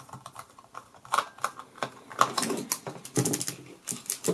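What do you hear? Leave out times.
Small Phillips screwdriver working the screws of a toy night-vision goggles' plastic battery box: irregular clicks, taps and scrapes of metal on hard plastic as the box is handled and turned.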